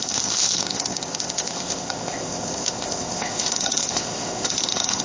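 Carp fishing reel's clutch clicking in four quick bursts of rapid ratcheting as it is adjusted and the handle is turned by hand.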